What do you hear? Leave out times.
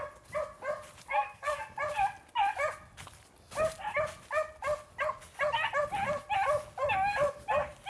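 Beagles baying on a rabbit's scent trail: a rapid, continuous run of short, overlapping yelping barks.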